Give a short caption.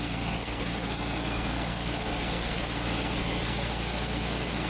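ABJZ40C diesel concrete mixer pump running steadily, its mixing drum turning and discharging concrete into the pump hopper, with a constant low engine hum and a steady high hiss.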